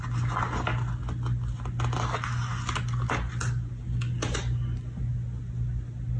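Paper sticker sheet being handled and a sticker peeled off it: quiet crinkles and small sharp clicks that stop a little under four and a half seconds in.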